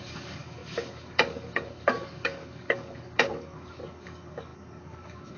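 Wooden spatula stirring vegetables in a watery sauce in a metal wok, knocking against the pan's side about ten times at an uneven pace, then going quiet about four and a half seconds in.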